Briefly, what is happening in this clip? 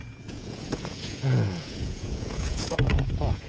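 A skier's wordless grunts and groans just after a fall in deep snow.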